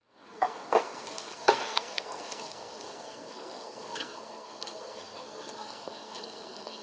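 Forest ambience with a steady high insect drone. After a brief gap in the sound, a few sharp knocks and crackles come about a half to two seconds in, followed by faint scattered ticks.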